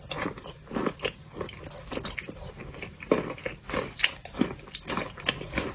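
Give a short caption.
Close-up chewing and biting of chalk: many small, crisp crunches in quick irregular succession.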